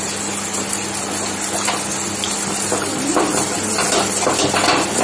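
Metal spoon stirring semolina into custard milk in a stainless steel pot, with soft scrapes and light clinks against the pot that come more often near the end, over a steady low hum.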